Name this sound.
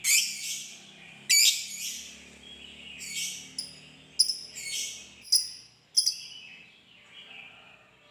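lovebird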